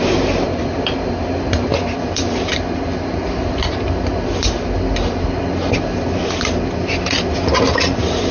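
Hobby knife cutting 1 mm styrene plastic sheet, with the cut piece bent and handled, giving irregular sharp clicks and ticks.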